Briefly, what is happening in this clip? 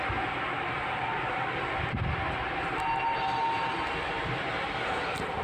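Lift car travelling: a steady hum and rumble of the cabin in motion, with a few knocks.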